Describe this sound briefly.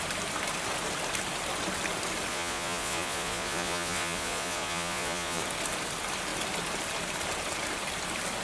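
Steady rain falling on a roof: a dense, even patter of many drops that holds unchanged throughout.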